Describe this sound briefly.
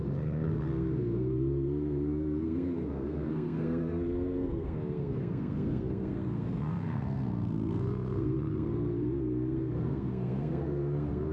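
1996 Honda XR100R's single-cylinder four-stroke engine ridden hard, heard from on the bike, its pitch rising and falling again and again as the throttle is worked.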